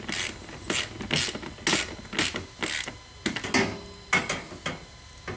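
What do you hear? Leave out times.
Hand ratchet wrench clicking in quick runs with short pauses, tightening small quarter-20 bolts.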